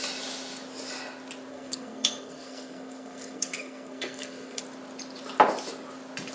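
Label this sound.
cutlery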